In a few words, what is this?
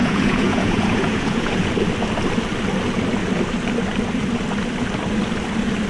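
stream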